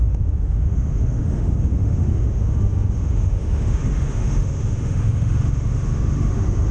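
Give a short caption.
Motor scooter running at cruising speed, heard as a steady low rumble of engine and wind buffeting the rider's microphone.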